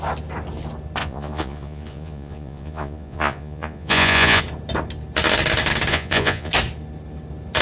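A sheet of paper being fed into a 1955 Olympia SM3 manual typewriter and rolled in around the platen by its knob: a few light clicks, then dry papery rustling and rasping in bursts about four seconds in, again a second later for about a second and a half, and briefly near the end.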